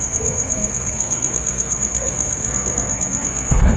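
A cricket's steady high-pitched trill, pulsing about ten times a second, cut off suddenly at the end. A short low thump comes just before it stops.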